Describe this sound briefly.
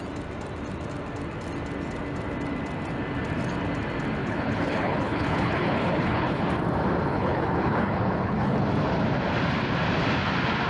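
Boeing 727-214F freighter's hushkitted Pratt & Whitney JT8D-17A jet engines at takeoff thrust as the aircraft rolls down the runway and lifts off.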